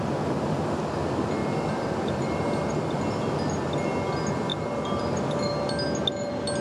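A Koshi 'fire' (Ignis) bamboo chime swung by hand, its clapper striking the tuned rods inside. It gives a shimmer of sustained, overlapping bell-like tones with light tinkling strikes, and a couple of sharper strikes near the end.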